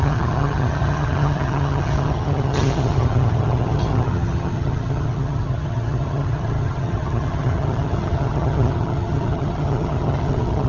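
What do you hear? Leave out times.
Daimler Fleetline double-decker bus's engine running as the bus drives along, heard inside the lower saloon.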